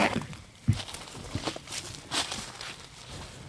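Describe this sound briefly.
Footsteps pushing through dry leaves and brushy undergrowth.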